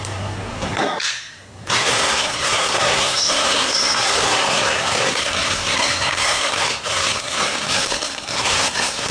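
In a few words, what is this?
plastic bag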